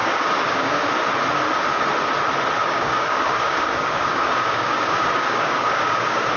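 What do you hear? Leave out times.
Heavy rain falling, a steady hiss that does not let up.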